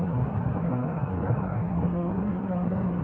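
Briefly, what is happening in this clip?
Mazda NC Roadster's 2.0-litre inline-four engine running hard at high revs on a circuit lap, heard from inside the cabin.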